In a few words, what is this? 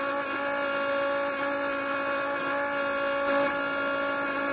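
electric motor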